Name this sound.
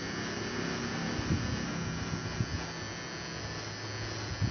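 beard trimmer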